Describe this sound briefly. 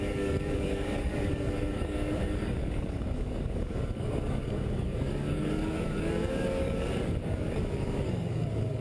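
Snowmobile engine running under way.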